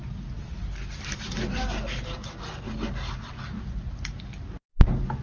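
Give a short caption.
Kitchen knife sawing through raw beef on a cutting board.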